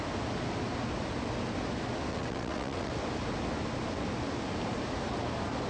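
Steady, even rushing noise of an underground railway platform, with a faint low hum beneath it.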